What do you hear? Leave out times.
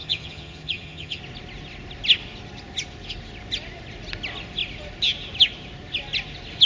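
Purple martins chirping.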